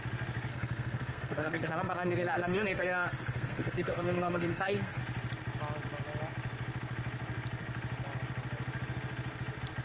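Motorcycle engine idling steadily, a low even putter.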